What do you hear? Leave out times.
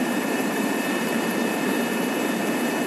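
Steady in-flight cabin noise of a helicopter, heard from inside the cabin: a constant engine and airflow rush with a high, even turbine whine over it.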